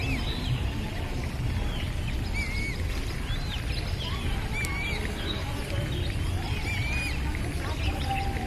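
Small birds chirping, one short wavering call repeating about every two seconds among other brief chirps, over a steady low rumble.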